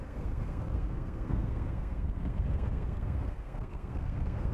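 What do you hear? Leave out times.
Motorcycle engine running on the move, with wind and road noise over the rider's microphone.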